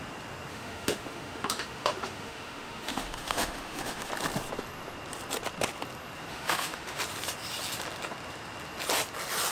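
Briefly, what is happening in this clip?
Steady hiss of rain, with handling noises on top: tongs and cookware clicking, and the crinkle of a plastic cracker wrapper being opened and handled.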